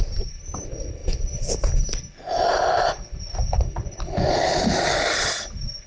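Adult cat hissing twice at a kitten, a short hiss and then a longer one, as an angry warning to back off.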